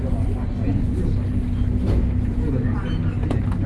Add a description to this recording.
In convenience stores, Corner, walking in the Street, traffic sound, Binaural recording, Zoom H6+ Soundman OKM II